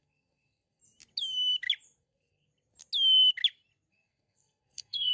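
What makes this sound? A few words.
tailorbird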